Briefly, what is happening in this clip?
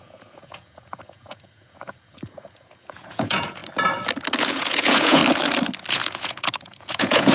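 Plastic food bags crinkling and rustling loudly in two long stretches as they are handled.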